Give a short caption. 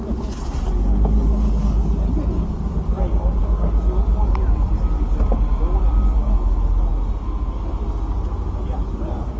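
Indistinct voices of a group of people talking quietly.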